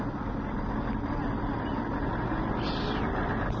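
Coach's diesel engine running steadily, growing a little louder toward the end.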